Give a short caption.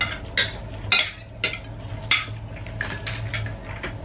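Spoons and forks clinking and scraping against ceramic plates as several people eat: many irregular sharp clinks, over a steady low hum.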